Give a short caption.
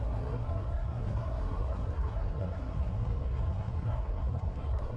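Wind buffeting the microphone of a bike-mounted camera while riding a road bike, a loud steady low rumble.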